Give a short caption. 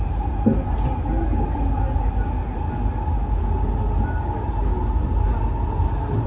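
C151B MRT train running at speed, heard from inside the carriage.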